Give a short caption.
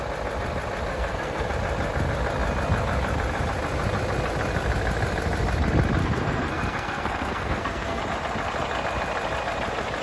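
Scania truck's diesel engine idling steadily.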